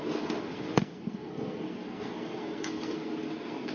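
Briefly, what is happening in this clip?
A baseball bat strikes a pitched ball.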